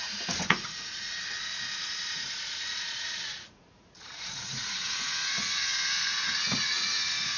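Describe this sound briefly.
Lego Mindstorms EV3 walking elephant robot: its motors and plastic gear trains whir steadily while it walks, with irregular clicks and knocks from the gears and legs.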